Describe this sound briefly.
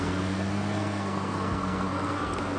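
Off-road 4x4 engines working at low speed under load while climbing, the engine note rising and falling with the throttle.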